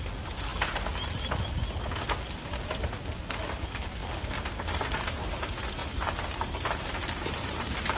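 Large wooden building fire crackling, with sharp pops scattered all through over a steady rushing noise and a deep rumble. A short run of rapid high chirps comes about a second in.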